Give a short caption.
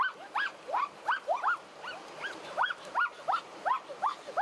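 An animal calling over and over.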